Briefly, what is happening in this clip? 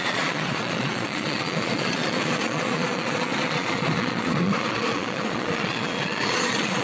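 Radio-controlled monster trucks, a Team Associated Rival among them, racing on dirt: the thin whine of their electric motors rising and falling with the throttle, over the rush and crunch of tyres on loose soil.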